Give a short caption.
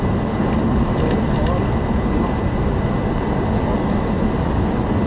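Steady rumbling wind noise on the microphone, with faint voices in the background.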